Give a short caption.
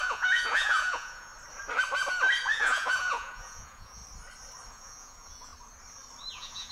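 A flock of birds calling over and over.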